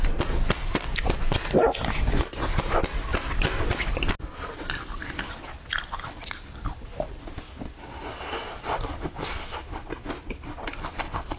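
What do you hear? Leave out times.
Close-miked eating sounds.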